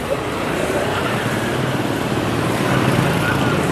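Steady street traffic noise from motorbikes and scooters running along a busy city street, a dense even rumble that swells slightly over the seconds.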